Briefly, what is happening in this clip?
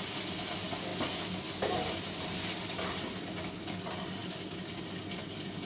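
Pork sizzling in a nonstick wok while a spatula scrapes and clinks against the pan, scooping the meat out. The sizzle fades.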